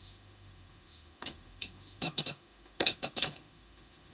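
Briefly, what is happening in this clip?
Crinkling and crackling of foil and tape wrapping as hands squeeze and wrap a wire sculpture armature, in two bunches of sharp crackles with scattered clicks between.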